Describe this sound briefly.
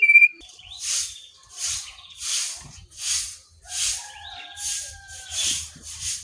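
Brown-chested jungle flycatcher singing: three short phrases of clear whistled notes, each sliding down in pitch.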